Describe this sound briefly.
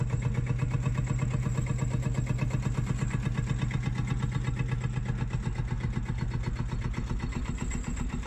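Field Marshall tractor's single-cylinder two-stroke diesel engine idling, a rapid, even run of beats that holds steady throughout.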